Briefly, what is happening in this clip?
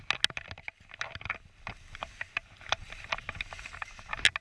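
Skis running and turning through deep powder snow, with a scraping hiss and many sharp clicks and knocks throughout.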